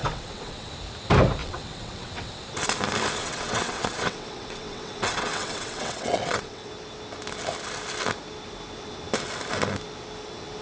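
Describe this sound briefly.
A wooden table is tipped over onto a concrete floor with a single knock.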